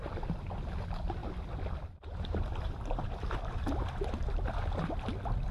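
A hooked fish splashing and thrashing at the surface of a shallow stream as it is played in close, in a run of irregular splashes and water slaps that grow busier in the second half. The sound drops out for an instant about two seconds in.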